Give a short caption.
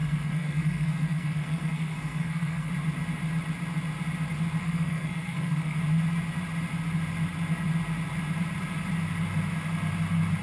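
Light aircraft's piston engine and propeller running steadily at idle on the ground, heard from the cockpit.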